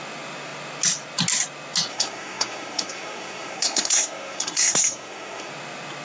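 Computer keyboard typing: a run of key clicks in short clusters that stops a little after four and a half seconds in.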